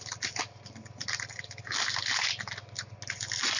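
Plastic and foil wrapping of a trading-card pack crinkling and tearing in the hands, in an irregular run of crackles, with a loud burst just before the end.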